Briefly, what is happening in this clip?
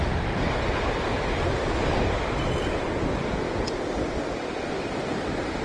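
Shallow ocean surf washing and breaking around the wader, with wind rumbling on the microphone.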